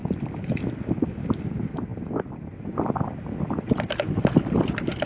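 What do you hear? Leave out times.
Constant irregular 'taca, taca, taca' clatter of a loose Allen key rattling in a gravel bike's top-tube bag, over the rumble of tyres on a bumpy dirt road.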